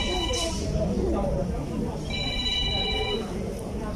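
A high, steady ringing tone sounds twice, about a second each time (once at the start, once about halfway through), starting and stopping cleanly, over low background voices.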